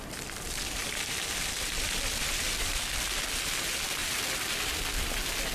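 Ground-level fountain jets spraying and splashing down onto paving. The splashing hiss swells about a second in as more jets come on.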